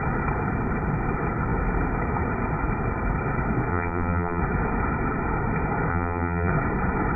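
Floodwater of a swollen creek pouring over a small rock-ledge waterfall into a churning pool: a steady, even rush of water, dull and muffled with no high hiss.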